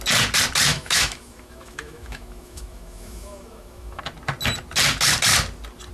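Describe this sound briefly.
Cordless driver run in quick pulses, backing out T20 Torx screws from a steering wheel's trim bezel.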